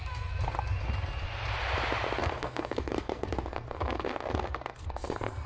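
Aerial fireworks bursting into crackling stars: a rising hiss about one and a half seconds in, then a dense run of sharp crackles and pops for about three seconds, over a steady low rumble.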